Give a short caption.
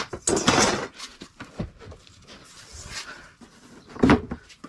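Irregular knocks, thuds and short scraping noises from handling and fitting a sink unit.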